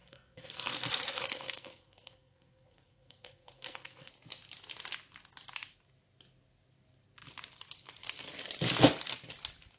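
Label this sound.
plastic bag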